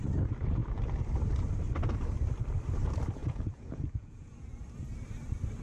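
Mountain bike descending a dry dirt trail: wind buffeting the camera's microphone over a low rumble of tyres on dirt, with scattered rattling knocks from the bike over bumps. The noise drops off about three and a half seconds in, then builds again near the end.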